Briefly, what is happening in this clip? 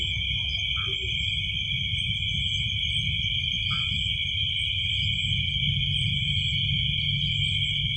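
Night ambience dominated by a steady, unbroken high trilling of insects.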